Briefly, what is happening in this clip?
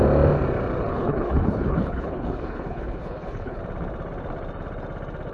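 Yamaha X-Max 250 scooter's single-cylinder four-stroke engine running as the scooter rides along.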